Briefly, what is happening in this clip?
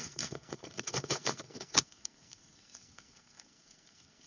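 Irregular rustling and crinkling of long green leaves, with small clicks and taps from the bamboo frame, as the leaves are handled and fitted against bamboo poles by hand.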